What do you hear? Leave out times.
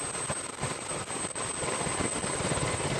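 Syton AH130 ultralight helicopter's Solar T62 gas turbine running steadily, heard from inside the cockpit: a constant high turbine whine over the rushing noise of the rotor, as the helicopter hovers low and lifts off.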